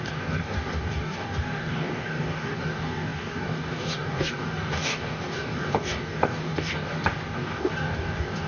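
Kitchen knife finely mincing garlic on a plastic cutting board, the blade rocked and tapped against the board in rapid, even knocks about four or five a second. Between about four and seven seconds in the chopping slows to a few sharper knocks. A steady hum runs underneath.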